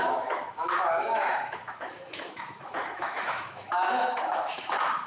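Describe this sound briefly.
Table tennis balls being hit in rallies: sharp, quick clicks of the ball off paddles and table tops at an irregular pace, with people talking in the background.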